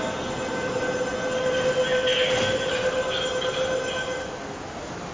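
MTR SP1900 electric train with a steady two-tone electrical whine. A high squeal comes in about two seconds in and lasts roughly a second and a half. The whine cuts off about four seconds in, leaving a quieter rumble.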